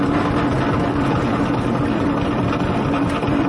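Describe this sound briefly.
Older John Deere two-cylinder tractor engine running steadily as the tractor drives across a field, its exhaust note loud and even throughout.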